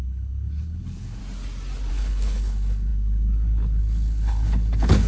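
Low, steady rumble of a heavy engine working close by, growing louder about one and a half seconds in, with a single knock near the end.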